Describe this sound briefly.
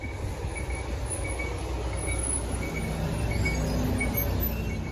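A motor vehicle passing on the street.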